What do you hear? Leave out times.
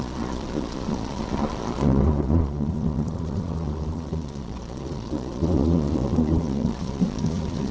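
Heavy rain pouring down in a steady dense hiss, with deep rumbling swells rising and fading several times. The sound changes abruptly a few times.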